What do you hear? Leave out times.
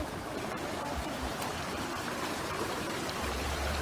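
Shallow, muddy river water running over stones: a steady rush of flowing water.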